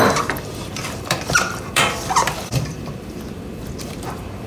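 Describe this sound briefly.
Hands tossing and squeezing raw chicken drumsticks in cornstarch in a stainless steel bowl.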